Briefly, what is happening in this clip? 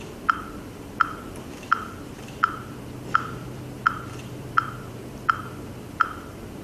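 A steady metronome-like tick beat.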